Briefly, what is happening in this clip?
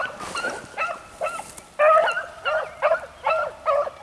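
A pack of beagle hounds baying in full cry on a scent trail during a chase, many voices overlapping.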